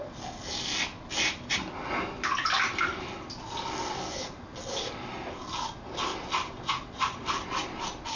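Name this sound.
safety razor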